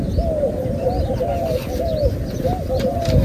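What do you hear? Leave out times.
Birds calling.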